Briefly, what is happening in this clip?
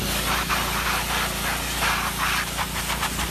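High-pressure washer spray hissing against a semi truck's engine bay and cab, over the steady hum of the washer's motor.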